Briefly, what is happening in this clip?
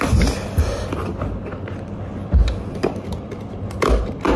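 Stitching holding the sole on an old leather cowboy boot being cut with a hand knife: a few sharp, irregular clicks and snaps as the threads part and the blade works against the sole.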